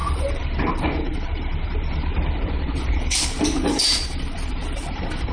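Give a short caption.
Running noise of a JR 211 series electric train, heard from inside the car behind the cab as it slows into a platform: a steady low rumble of wheels on track.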